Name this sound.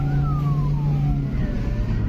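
siren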